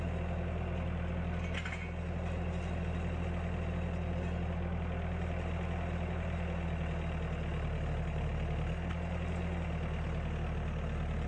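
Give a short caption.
Bobcat T770 compact track loader's diesel engine running steadily, its pitch shifting a few times, with a few short knocks.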